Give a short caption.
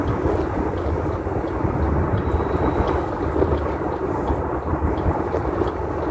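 Steady road rumble and wind noise of a moving car, heard from inside the cabin, with wind buffeting the microphone.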